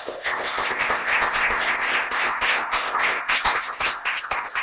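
Audience applauding, starting all at once and thinning to a few separate claps near the end.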